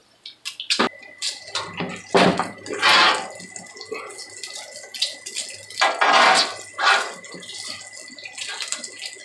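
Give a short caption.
Bacon sizzling and spitting on a hot flat-top griddle, in irregular bursts as metal tongs turn and move the strips.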